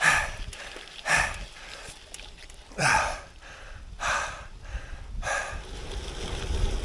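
A cyclist breathing hard, five heavy exhales about a second apart. From about five and a half seconds in, wind noise on the microphone builds into a low rumble.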